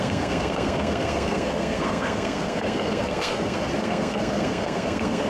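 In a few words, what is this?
thunderstorm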